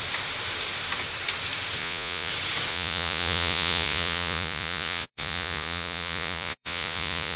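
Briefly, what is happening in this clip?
Heavy rain pouring in a steady hiss during a harsh rainstorm.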